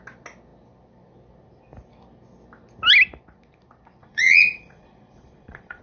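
Cockatiel giving two short, loud calls about a second and a half apart: the first a quick rising whistle, the second a shorter chirp. A few faint clicks come near the start.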